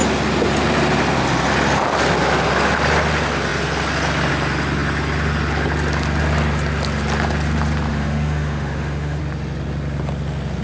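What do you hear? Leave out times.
Toyota Land Cruiser pickup crawling up a steep, rocky gravel track in low-range first gear with the rear differential locked: a steady low engine drone with tyres crunching over loose stones and a few sharp stone clicks.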